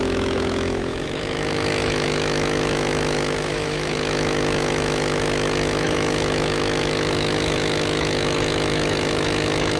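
Honda 270cc single-cylinder four-stroke go-kart engine running fast on a stand, driving the raised rear wheel through the belt drive. A raw chicken leg is pressed against the spinning belt and pulley, adding a harsh, steady rubbing hiss. Engine speed and noise rise about one and a half seconds in and ease off near the end.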